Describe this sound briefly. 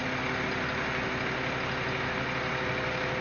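Flatbed tow truck's engine idling steadily.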